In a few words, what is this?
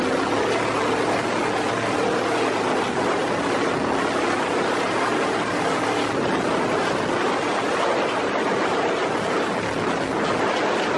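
race truck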